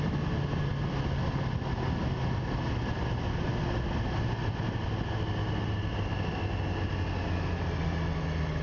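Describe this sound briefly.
Yamaha FZ1's inline-four engine through a LeoVince GP-style exhaust, riding at speed with heavy wind rush.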